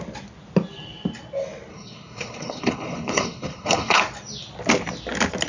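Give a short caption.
Cosmetic bottles, jars and boxes being picked up and set down on a wooden dressing table.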